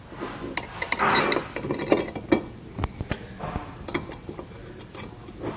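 Light metallic clicks and clinks of bolts and hardware being hand-tightened into a side step's zinc-plated steel mounting brackets, scattered, with a few sharper clicks near the end.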